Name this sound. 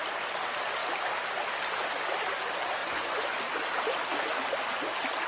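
creek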